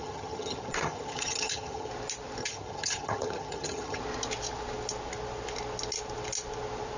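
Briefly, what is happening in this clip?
Irregular small clicks and taps from hands handling an opened iPhone 3GS during disassembly: fingers and tools against its metal frame, board shields and small parts.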